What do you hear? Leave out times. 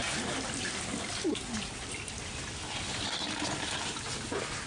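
Luchi deep-frying in oil in a cast-iron karahi, with a slotted metal spoon clinking and scraping against the pan as the fried bread is lifted out.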